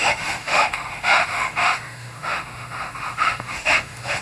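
Bulldog panting: a regular run of short, breathy pants, about two a second.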